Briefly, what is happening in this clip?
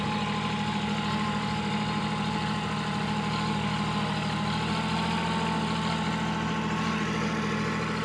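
Kubota NeoStar A211N compact tractor's three-cylinder diesel engine running steadily under load while pulling a rear-mounted cultivator.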